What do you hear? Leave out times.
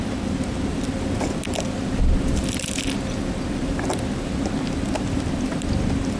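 Small birds pecking at seed on snow right beside the microphone: scattered sharp taps and crunches.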